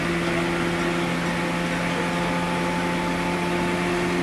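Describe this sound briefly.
JR 103 series electric train running, heard from on board: the steady whine of its MT55 traction motors rises slowly in pitch as the train gathers speed, over a constant rumble of wheels on rail.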